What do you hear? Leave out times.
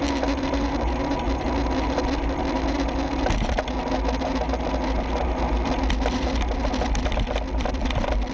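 Steady rolling noise and hum of a faired cycle riding along a cycle lane, with a strong low rumble.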